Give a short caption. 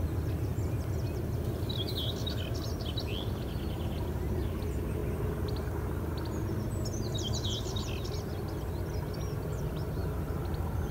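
A distant Class 97/3 locomotive's English Electric V12 diesel working under load, a low engine drone that grows steadily louder as the train approaches.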